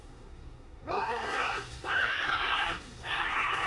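A man's voice screaming three times in mock horror: long, high wails of about a second each, starting about a second in, each falling slightly in pitch.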